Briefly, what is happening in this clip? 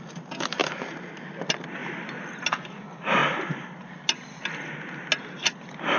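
Armoured sword-and-shield sparring.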